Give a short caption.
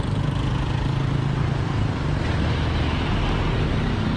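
Road traffic: cars and motorcycles driving past, a steady low rumble of engines and tyres.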